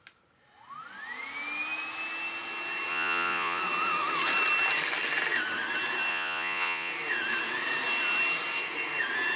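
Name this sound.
vacuum cleaner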